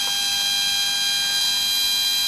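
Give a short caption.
Belt-driven bench drill press running steadily with a high whine as a twist drill bores a pilot hole in steel plate.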